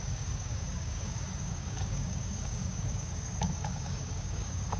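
Forest ambience: a constant high-pitched insect drone over a steady low rumble, with a few faint ticks.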